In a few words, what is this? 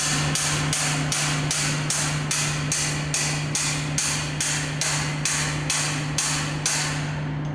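hammer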